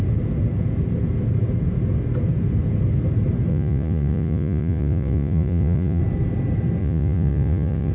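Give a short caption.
Boeing 777-300ER's GE90-115B turbofan engines in the climb, heard from inside the cabin over the wing. There is a steady low roar with a thin, steady whine above it.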